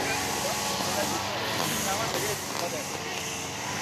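Steady traffic noise with faint voices of people in the background.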